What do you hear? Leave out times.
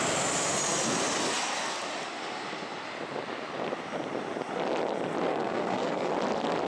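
Boeing 737 jet engines passing low overhead on approach to land.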